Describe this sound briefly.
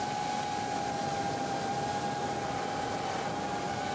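The brushless motors and propellers of a 3-inch FPV racing drone whining steadily, heard close up from the drone's own camera, over a rushing hiss.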